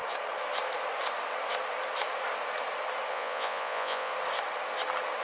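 Haircutting shears snipping through wet hair held against a comb, about two short crisp snips a second, over a steady background hiss.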